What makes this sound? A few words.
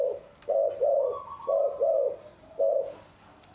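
spotted dove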